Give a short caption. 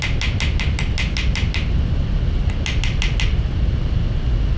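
Small riveting hammer tapping a copper tube rivet on a steel bench block, in quick runs of light, ringing metal-on-metal taps, setting and spreading the rivet head.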